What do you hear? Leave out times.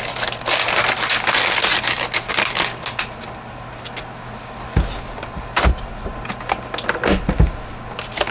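Plastic vacuum-sealer bag crinkling and rustling as it is fitted into a Nesco vacuum sealer, with a few sharp clicks as the lid is pressed shut.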